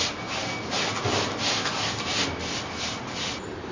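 A four-inch paintbrush scrubbed back and forth over rough, absorbent render as stabilising solution is brushed on: short rubbing strokes, about three a second, fading out near the end.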